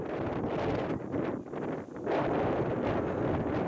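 Wind buffeting the camera microphone in irregular gusts, a loud rumbling rush that surges and dips several times.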